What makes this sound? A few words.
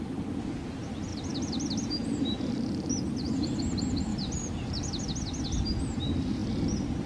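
songbird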